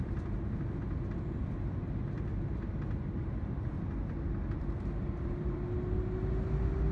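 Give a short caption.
Volvo B13R tri-axle coach under way.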